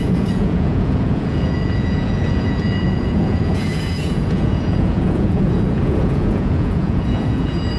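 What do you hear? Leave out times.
Freight cars (autoracks and boxcars) rolling past with a steady low rumble of wheels on rail.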